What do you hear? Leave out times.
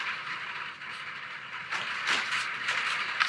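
Steady rain, a continuous hiss with faint scattered taps, and a few light scratches of a fine-liner pen drawing on paper.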